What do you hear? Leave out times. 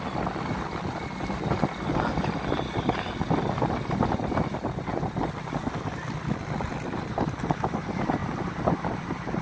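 Car driving along a road, its engine and tyre noise heard from inside the cabin, steady throughout with frequent small crackles and buffets.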